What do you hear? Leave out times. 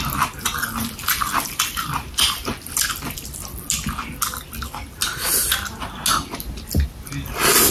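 Close-miked eating of chewy jjolmyeon noodles and leafy greens: irregular wet chewing, mouth clicks and small crunches.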